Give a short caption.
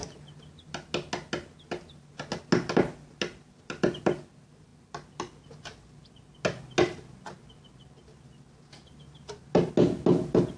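Young chicks in a cardboard brooder box: bursts of rapid tapping and knocking, with faint short high cheeps between the bursts.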